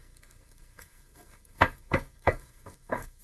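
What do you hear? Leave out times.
Tarot cards being shuffled and handled by hand: soft rustling and scattered sharp clicks as cards are tapped and set down.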